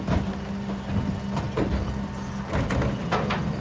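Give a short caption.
New Way rear-loader garbage truck working its hydraulics: the engine held at a raised, steady speed with a hydraulic whine while the cart tippers dump two plastic Euro carts.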